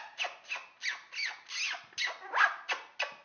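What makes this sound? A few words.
puppy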